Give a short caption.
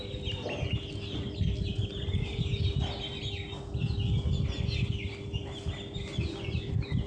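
A flock of young Australorp chickens peeping and chirping continuously in many short, high calls. Irregular low thumps and knocks and a steady faint hum run underneath.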